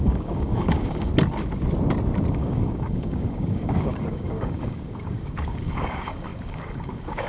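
Wind rumbling on the microphone over choppy water lapping at a fishing boat, with a few sharp knocks, the loudest about a second in.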